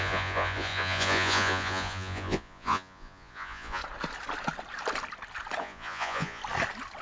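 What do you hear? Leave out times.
A black Labrador–Belgian Shepherd mix dog wading and splashing in a shallow stream, the water sloshing in irregular bursts.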